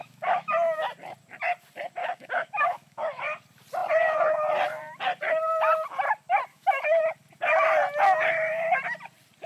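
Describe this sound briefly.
Beagles baying while running a rabbit.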